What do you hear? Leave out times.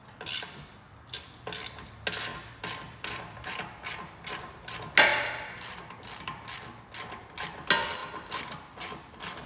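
Hand ratchet wrench clicking as it works the muffler mounting bolts loose.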